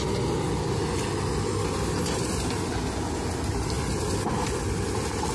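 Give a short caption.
Hydraulic excavator's diesel engine running steadily as the machine works through brush.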